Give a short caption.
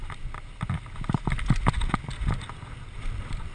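Mountain bike riding fast over a dirt trail: a steady low rumble from the tyres and wind, with frequent small rattles and knocks as the bike goes over bumps.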